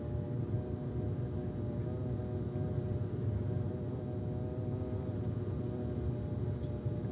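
Steady drone of a twin-turboprop airliner's engines and propellers inside the passenger cabin: a loud low hum with several held tones and no change in pitch.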